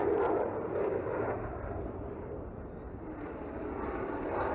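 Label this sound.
airplane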